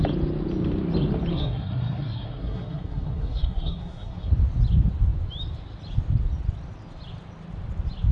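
A small bird chirping, short rising calls repeated about once a second, over gusty wind rumbling on the microphone.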